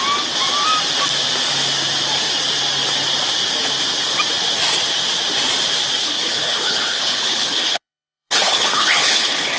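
Steady, shrill chorus of forest insects, with a few faint short chirps over it; the sound cuts out for about half a second around seven and a half seconds in.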